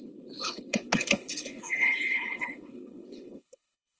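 Several sharp clicks and taps about a second in, over a low rustle, with a brief thin squeak about two seconds in; the sound stops abruptly near the end.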